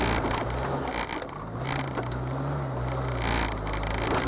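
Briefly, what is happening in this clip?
Jeep Wrangler engine pulling up a rough dirt trail, its pitch rising and falling with the throttle, heard from inside the cab over steady noise and knocks from the bumpy ground.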